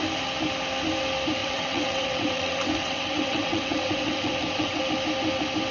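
Prusa MK4 3D printer printing at 60 mm/s: the stepper motors sing in short, changing tones as the printhead darts back and forth, over a steady whir.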